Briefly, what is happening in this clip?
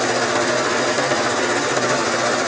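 Embroidery sewing machine running fast and steadily, its needle stitching thread leaves into cloth stretched in a hoop that is guided by hand.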